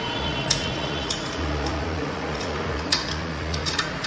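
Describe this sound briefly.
Sharp metal clicks and taps, irregular and about half a dozen in all, as a steel crimping die is handled and fitted into the jaw of an electric terminal crimping machine. A steady low hum runs underneath.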